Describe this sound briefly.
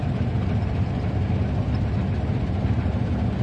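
Combine harvester running under load as it cuts triticale: a steady, unchanging engine and machinery drone heard from the operator's seat.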